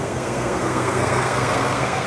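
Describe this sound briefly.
Road traffic passing, tyres and engines.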